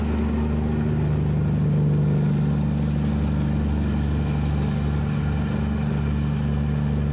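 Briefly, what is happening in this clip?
A steam-hauled passenger train, LNER Peppercorn A1 Pacific 60163 Tornado and its coaches, rolling past close by as it pulls away: a steady rumble and clatter of wheels on rail.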